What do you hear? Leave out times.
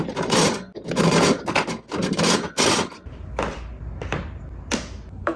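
A mini fridge's door and wire shelves being handled. Scattered clicks and knocks.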